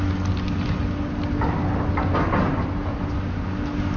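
Garaventa-CTEC Stealth II chairlift drive terminal running: a steady low mechanical hum with scattered clicks, and a louder rattle about two seconds in as a chair passes around the terminal.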